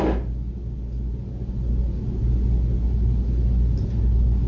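A steady low rumble, with the tail of a man's spoken word at the very start and a couple of faint ticks about four seconds in.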